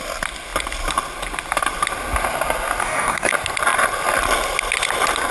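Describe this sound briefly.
Skateboard wheels rolling over wet pavement, a steady watery hiss, with frequent sharp clacks and knocks from the board.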